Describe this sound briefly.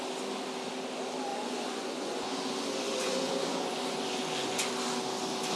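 Mobile crane's diesel engine running steadily under load, a continuous hum, while it lifts a structural steel frame.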